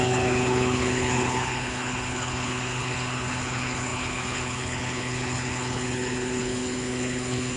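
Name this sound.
factory machinery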